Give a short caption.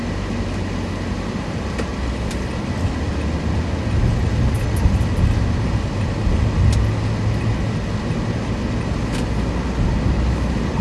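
Car driving on city streets.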